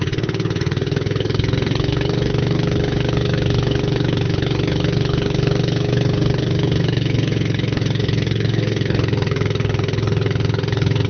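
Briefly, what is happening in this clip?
Engine of a motorized outrigger boat running steadily under way, with water rushing and splashing along the hull and outrigger.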